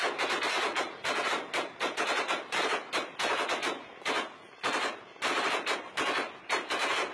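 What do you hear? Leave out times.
Several rifles fired into the air together, a celebratory volley. It starts as a dense run of overlapping shots.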